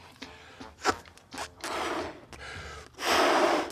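Soft clicks and handling noises, then a loud, breathy rush of air near the end: a person's sharp breath.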